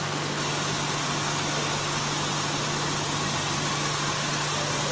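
Masala frying in oil in an aluminium karahi over a high gas flame: a steady, even hiss of gentle sizzling over a constant low hum.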